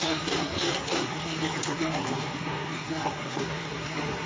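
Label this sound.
hand tools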